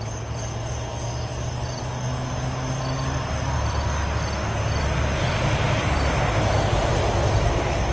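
Low rumble of distant thunder that swells from about two and a half seconds in and peaks near the end. Insects chirp in a high, regular rhythm behind it.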